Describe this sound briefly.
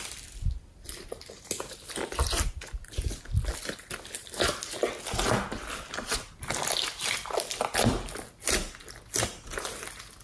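Hands kneading, squeezing and stretching a large clear slime studded with beads and glitter, giving irregular sticky squelches and small clicking pops.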